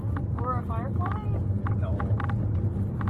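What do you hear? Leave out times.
Car cabin noise while driving: a steady low drone from the engine and road.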